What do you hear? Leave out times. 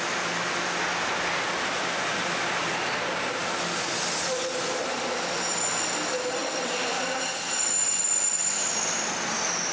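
Streetcar running with a steady hum.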